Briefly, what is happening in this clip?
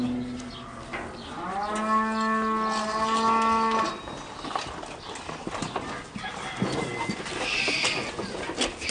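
Cattle mooing.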